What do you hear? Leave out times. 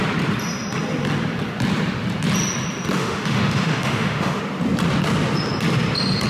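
A basketball dribbled on a hardwood gym floor, bouncing in an irregular rhythm.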